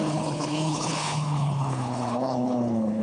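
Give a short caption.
A car's engine driven hard through an autocross cone course, its pitch climbing and dropping over and over as the driver accelerates, lifts and brakes between the cones.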